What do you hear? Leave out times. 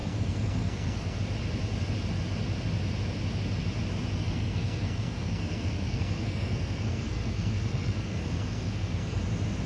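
Helicopter in flight heard from inside the cabin: a loud, steady low drone with rushing air noise.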